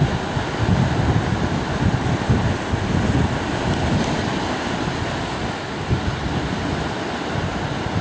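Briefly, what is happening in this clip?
Small surf breaking and washing up a sandy beach in a steady wash.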